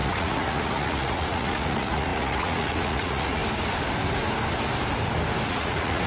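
A steady rushing noise, with light water sloshing and a few soft knocks as a wooden stick stirs towels down into a plastic tub of dye water.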